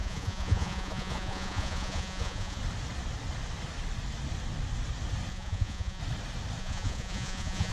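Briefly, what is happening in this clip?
Sea surf washing and breaking over shoreline reef rocks, with wind buffeting the microphone as a low rumble.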